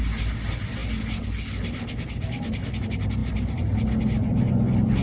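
Felt-tip marker scribbling quickly back and forth on paper, colouring in a shape: a faint, rapid scratching of many short strokes.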